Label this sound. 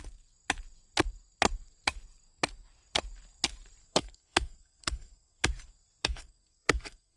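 chopping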